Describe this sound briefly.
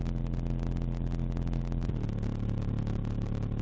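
Two 15-inch Rockford Fosgate Power Punch PWR-415 subwoofers in a ported enclosure playing loud, long 808 bass notes that step between pitches, heard from inside the car. A rattling buzz rides along from the car's two blown 6x8 speakers.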